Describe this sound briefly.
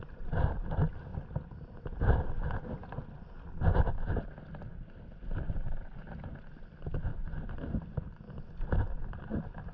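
Stand-up paddle strokes.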